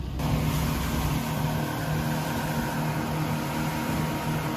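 A motorboat's engine running at speed, under the steady rush of its wake and wind. For the first half second there is only a lower engine hum.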